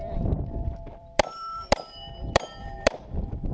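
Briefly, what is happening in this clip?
Pistol shots in three quick strings, each hit answered by the ringing clang of steel plate targets, with the plates still ringing in the pauses between strings.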